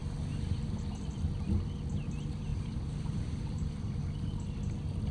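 Low, steady hum of a boat's engine motoring slowly through calm water, with a few faint bird chirps above it.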